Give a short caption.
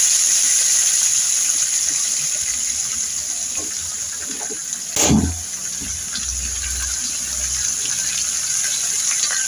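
Shredded cabbage and potato pieces sizzling in hot mustard oil in a karahi, with scattered small crackles.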